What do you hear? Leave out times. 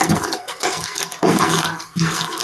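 Spoon stirring a thick beef stew in a pan: faint wet squelching and sloshing of the sauce.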